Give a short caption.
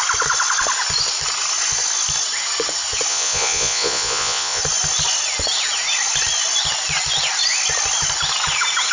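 Outdoor nature ambience.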